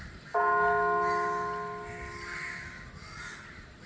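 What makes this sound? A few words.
bell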